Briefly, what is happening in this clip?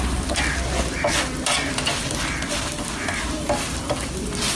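Parathas frying in oil on a large flat griddle, sizzling steadily. Metal tongs give sharp, irregular clicks and scrapes against the griddle as the breads are turned.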